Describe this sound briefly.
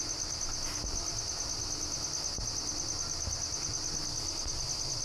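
Crickets trilling steadily in the background, a continuous high pulsing chirr, with a few faint clicks scattered through.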